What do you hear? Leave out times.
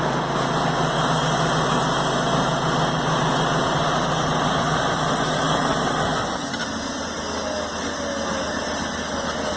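Chainsaw cutting into a large pine log.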